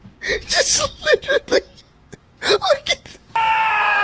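A man laughing hard in short, breathy, high-pitched bursts, in two bouts. Near the end the wrestling clip's own sound cuts in suddenly and runs on steadily.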